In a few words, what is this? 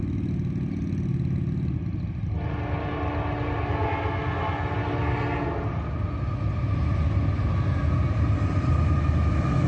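freight train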